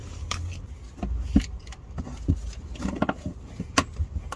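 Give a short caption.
Irregular metallic clinks and clicks of a socket and extension bar working a plug bolt on a car's manual gearbox.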